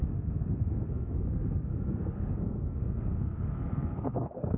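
Wind buffeting the microphone over the rumble of an electric skateboard's wheels rolling on asphalt. It briefly dips, with a few sharp clicks, about four seconds in.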